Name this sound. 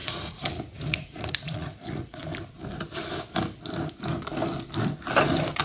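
knife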